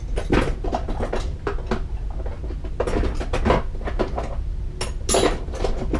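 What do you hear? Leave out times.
Someone rummaging through tools and small parts on a workbench: a run of irregular clatters, clicks and rattles of hard objects being moved and set down.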